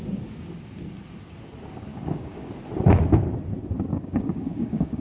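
Thunder rumbling low, swelling suddenly about three seconds in and rolling on.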